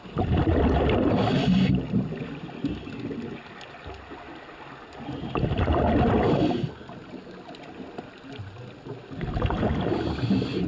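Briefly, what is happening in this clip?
Scuba diver's exhaled bubbles rushing out of the regulator, heard underwater.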